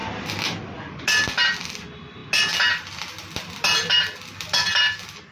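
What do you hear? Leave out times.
Stick arc welding on a steel square-tube window grill: a string of sharp metallic clinks and short crackling strikes as the electrode is struck and tacked against the frame, the tubing ringing at the same pitch each time.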